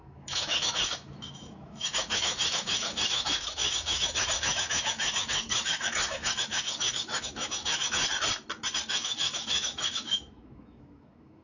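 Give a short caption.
Round metal file rasping back and forth in a drilled hole in a metal exhaust end cap, smoothing the rough edge of the hole.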